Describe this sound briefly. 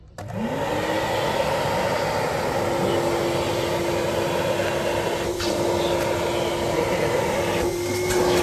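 Shakti Technology 35-litre wet-and-dry vacuum cleaner.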